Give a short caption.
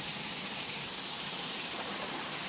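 Torrential rain falling steadily, a dense even hiss of water.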